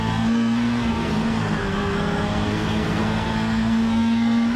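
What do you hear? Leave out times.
Race car engine heard from inside its stripped cockpit while lapping a circuit. Its pitch climbs in long sweeps under acceleration and drops back at gear changes and under braking, over steady tyre and road noise.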